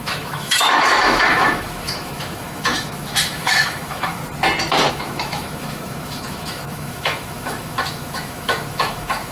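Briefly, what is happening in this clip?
Metal parts of an Anatol screen printing press clinking and knocking as its screen holder arms are taken off, flipped and refitted by hand: scattered taps and clicks.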